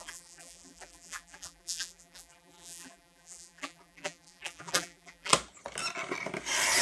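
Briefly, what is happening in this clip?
Paper being handled and lined up with light taps and rustles.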